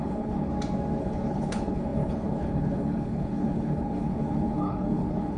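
Inside a Comeng electric multiple-unit train running at speed: a steady rumble of wheels on rail with a constant whine. Two sharp clicks sound about half a second in and again a second later.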